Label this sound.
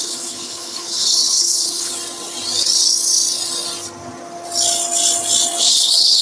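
lathe sanding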